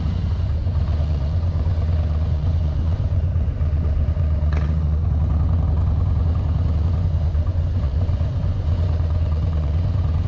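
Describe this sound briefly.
Harley-Davidson Softail Deluxe V-twin engine running steadily through Vance & Hines slip-on mufflers, holding an even engine speed without revving, with a few short clicks along the way.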